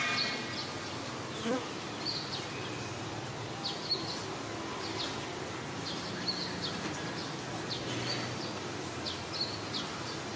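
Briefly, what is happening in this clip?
Insects chirping in many short, irregular bursts over a steady high whine.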